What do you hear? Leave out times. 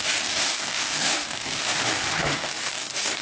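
Clear plastic bag around a new furnace blower motor crinkling and rustling as the motor is handled and unwrapped, an irregular crackle that keeps going.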